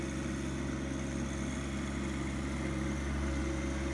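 Compact diesel tractor engine running steadily as the tractor drives slowly across grass, a low even hum.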